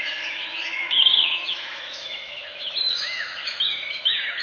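Birds chirping and singing, a dense chorus of short chirps and arching whistled notes over a steady hiss, loudest about one and a half seconds in.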